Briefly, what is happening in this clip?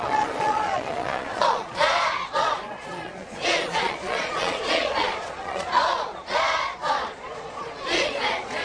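Football crowd and players shouting and yelling in short, loud bursts.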